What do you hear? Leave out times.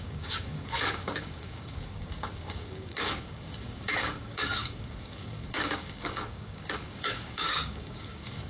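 Metal spatula scraping and clinking against a stainless steel pan as fried rice is stirred and turned, in irregular strokes about a dozen times.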